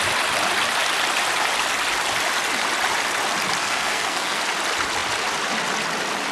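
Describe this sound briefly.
Canyon stream running steadily over rock: a constant rush of flowing water that swells slightly a couple of times.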